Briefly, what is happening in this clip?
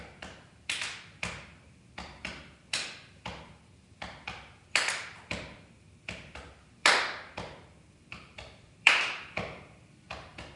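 Finger snaps in a steady rhythm, each sharp and bright with a short ring of hall reverberation.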